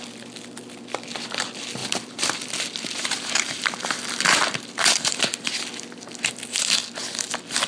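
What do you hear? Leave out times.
Yellow padded paper mailer being torn open and crinkled by hand: irregular crackling and tearing with a few sharper, louder crackles.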